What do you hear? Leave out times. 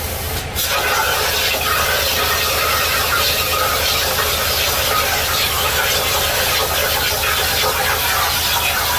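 Jasic Cut 45 plasma cutter on a homemade CNC table cutting sheet steel.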